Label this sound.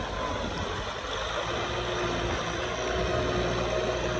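tractor engine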